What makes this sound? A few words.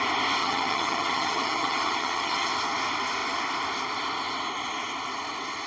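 steam vent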